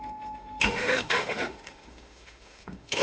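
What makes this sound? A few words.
stirring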